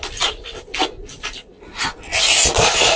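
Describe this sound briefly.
Close-miked eating sounds of a person eating baked spaghetti: a run of small wet clicks and smacks from the fork and mouth.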